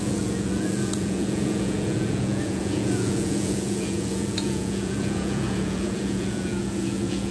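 A steady low mechanical hum, with two light clinks of metal cutlery against a plate, about one and four seconds in.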